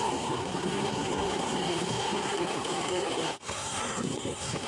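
Zipline trolley pulleys running along a steel cable: a steady whirring whine with a slight downward drift in pitch, broken by a sudden short gap about three and a half seconds in.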